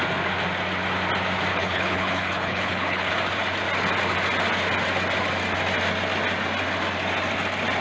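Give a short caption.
Tracked corn combine harvester running steadily, its engine holding an even low hum throughout.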